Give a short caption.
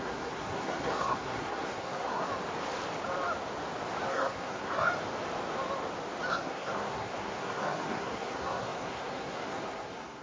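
The Chattahoochee River rushing fast and turbulent below Buford Dam, its flow swollen by a dam water release.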